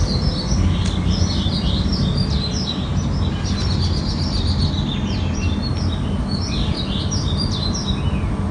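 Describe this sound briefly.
Birds chirping.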